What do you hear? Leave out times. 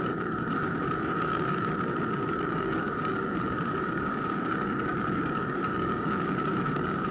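Bicycle disc brake dragging under partial braking on a steep descent: a steady high squeal over the rushing of semi-metallic Alligator pads on the rotor, amplified by vibration carried into the camera mount. The uploader puts the squeal down to the Centerlock rotor mounting, typical of that system.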